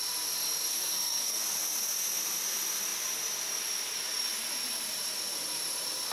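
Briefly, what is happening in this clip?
Radio-controlled model helicopter's motor and rotor whining steadily in flight.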